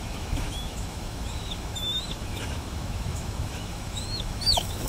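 Small birds chirping: short whistled notes that bend up and down, scattered through, with a louder falling note near the end, over a low background rumble.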